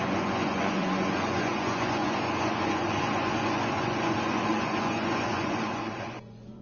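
Electric mixer grinder running at full speed, its motor and blades churning tomatoes into a purée, then switched off abruptly about six seconds in.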